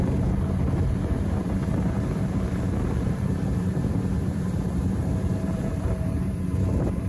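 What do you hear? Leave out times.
Motorboat engine running steadily at cruising speed, with a rushing noise of water and wind.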